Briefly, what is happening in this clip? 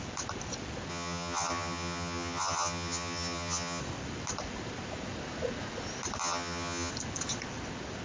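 Computer keyboard keystrokes and clicks, faint and sparse, in short irregular runs with quiet gaps between.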